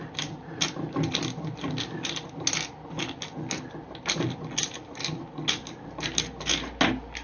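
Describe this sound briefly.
Phillips screwdriver driving the screws of a bathtub drain's chrome overflow cover plate.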